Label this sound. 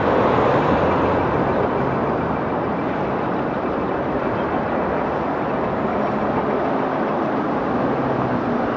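traffic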